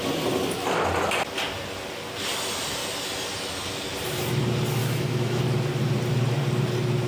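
Water pouring from a hose into a steel washing-machine tub, with a short loud clatter about half a second in. About four seconds in, the machine's electric motor is switched on and runs with a steady low hum as the pulsator churns the water.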